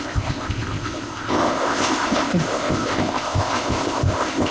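Shallow pool water splashing as a child sits down and kicks her legs in it: a noisy rush of splashing that starts about one and a half seconds in, with a few low thuds.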